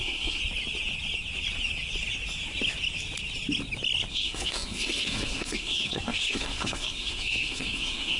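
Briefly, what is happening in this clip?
A large flock of broiler chicks peeping without pause, a dense chorus of overlapping high cheeps.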